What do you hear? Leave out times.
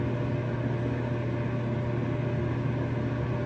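Steady low mechanical hum that holds level and pitch without change.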